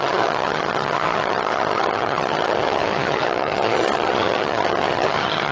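Ride aboard a miniature railway train: the wheels of the passenger cars run and rattle along the ground-level track, with a steady rumble and many small irregular clicks over the rail joints.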